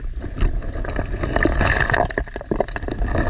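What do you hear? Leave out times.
Sea water sloshing and splashing around an action camera held at the waterline.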